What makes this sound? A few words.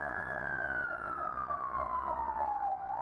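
siren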